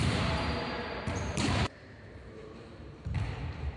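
Volleyballs being hit and striking the floor of a sports hall: a few sharp smacks, the loudest about one and a half seconds in.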